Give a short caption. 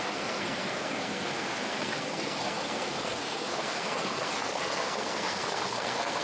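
Steady hiss of background noise, even and unchanging throughout.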